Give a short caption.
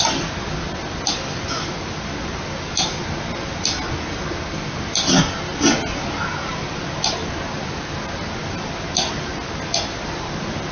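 Computer mouse clicking.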